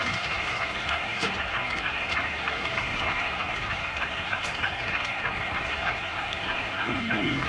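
HO scale model freight cars rolling past on the track, their wheels clicking over the rail joints at about four clicks a second over a steady rolling rumble.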